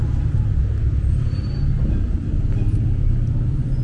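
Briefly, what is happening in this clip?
City street ambience: a steady rumble of road traffic going by.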